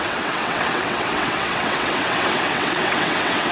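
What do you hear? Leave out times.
Steady rushing noise of surf and choppy sea water, without a clear engine note.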